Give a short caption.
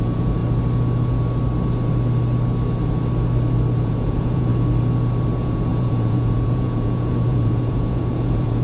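Steady machinery drone: a strong low hum with a thin high whine over it.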